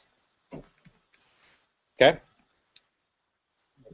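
A few scattered key clicks on a computer keyboard.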